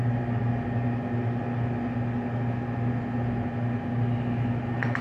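Steady low electrical hum of a running kitchen appliance, with two faint clicks near the end.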